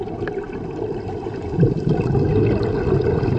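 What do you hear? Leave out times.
Muffled underwater sound of scuba divers breathing on their regulators: bubbling exhalations swelling and fading over a steady low rushing, with louder bursts of bubbles a few times.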